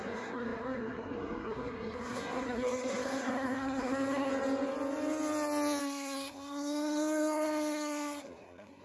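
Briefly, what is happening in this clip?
Racing motorcycle engines at high revs going past on the circuit.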